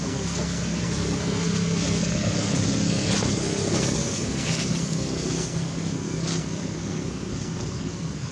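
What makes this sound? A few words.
vehicle engine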